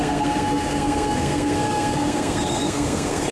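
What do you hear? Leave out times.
Chennai Metro electric train pulling into the platform and slowing to a stop. Its whine falls in pitch as it brakes, over a steady hum and the rolling noise of the wheels.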